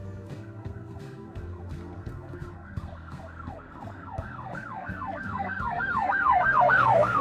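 Siren wail of rapid rising-and-falling sweeps, about three a second. It grows louder to a peak near the end, then fades as its pitch drops.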